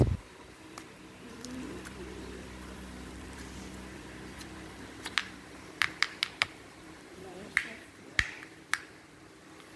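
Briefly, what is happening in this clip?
Pink slime squeezed and kneaded in the hand, giving sharp clicking pops now and then.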